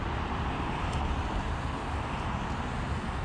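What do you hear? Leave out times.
Steady city traffic and road noise heard while riding a Sur Ron electric dirt bike through the streets.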